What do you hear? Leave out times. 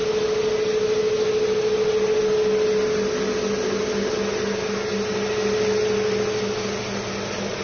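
Rotowash floor scrubber running as it scrubs a travertine tile floor.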